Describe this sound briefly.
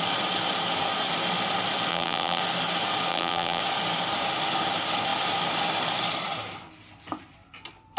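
Electric mini food chopper motor running steadily, mincing cauliflower.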